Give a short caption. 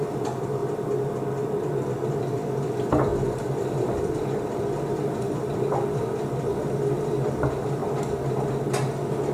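Beko WDC7523002W washer-dryer running its drying cycle: a steady hum from the drum motor and drying fan, with scattered light clicks and knocks as the laundry tumbles in the drum.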